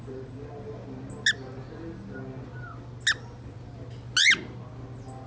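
Cockatiel giving short, high chirps: one about one and a half seconds in, then two more, the last one the loudest and longest with a quick warble, and a tiny peep near the end.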